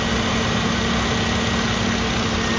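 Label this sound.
aircraft engine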